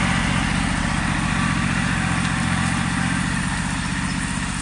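Iseki TU1600 4WD compact tractor's diesel engine running steadily under load as it pulls a loaded log trailer through mud, growing slightly fainter as it moves away.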